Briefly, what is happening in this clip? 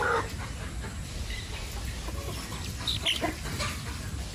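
A flock of chickens clucking as they forage.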